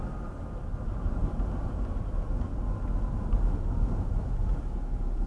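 Steady low road and engine rumble of a car heard from inside the cabin as the car slows down.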